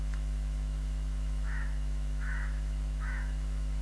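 A steady low electrical mains hum, with three short, harsh calls evenly spaced in the background in the second half.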